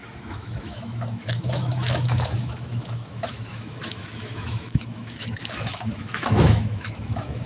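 A garbage truck's diesel engine running with a steady low hum, under a scatter of sharp clicks and knocks. It swells louder briefly about six and a half seconds in.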